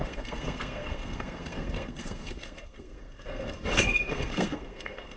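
Mountain bike rolling fast over a loose gravel trail: tyres crunching on stones and the bike rattling with many small knocks. About three and a half seconds in comes a sharp metallic clack with a short high ring.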